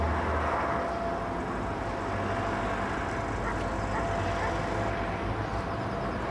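Steady low road-and-engine rumble of a car driving, heard inside the moving car, with a faint steady whine running through it.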